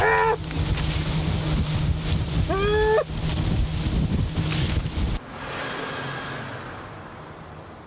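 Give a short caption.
Pontoon boat under way on a lake: its motor runs with a steady low hum under heavy wind buffeting on the microphone and rushing water.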